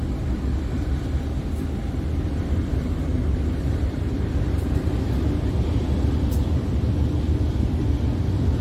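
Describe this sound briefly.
Steady low vehicle rumble, heard from a car driving alongside a loaded MRS diesel freight train.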